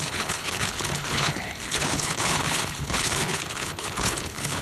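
Clear plastic parts bag crinkling and crackling in a dense, irregular run as the model kit's styrene hull halves are handled inside it.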